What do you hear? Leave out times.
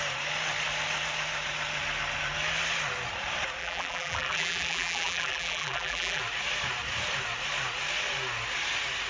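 Handheld power tool sanding carved pine wood, a steady high whirring hiss.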